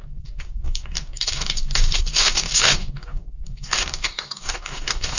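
Foil trading-card pack wrappers being torn open and crinkled in the hands, in two long crackling spells with small clicks between them.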